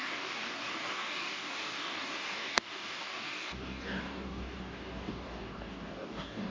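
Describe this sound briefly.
Rain falling with a steady hiss.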